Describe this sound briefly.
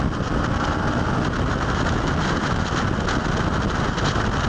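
Car driving at speed with its engine running under a heavy, steady wash of wind and road noise, as heard from a camera mounted on the outside of the car.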